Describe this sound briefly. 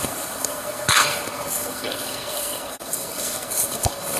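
Soccer ball struck hard.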